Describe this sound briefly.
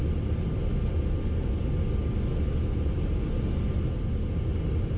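Steady low rumble of a Boeing 737-800 on the ground, heard inside its flight deck, with a faint steady whine riding above it.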